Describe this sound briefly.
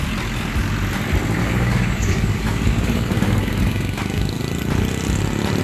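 Street traffic: vehicle engines running.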